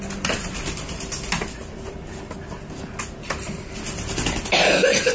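Common myna bathing in a steel water bowl: scattered light taps and small splashes, then a short, loud, harsh cough-like burst about four and a half seconds in as it leaves the bowl.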